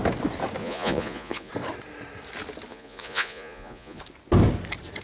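Footsteps crunching on dry leaf litter and sandy ground, with a loud, heavy thump about four seconds in.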